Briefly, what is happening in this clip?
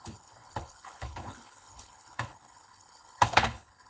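Tap water running into a sink while a vacuum cleaner attachment is rinsed under it, with scattered knocks as the part bumps about.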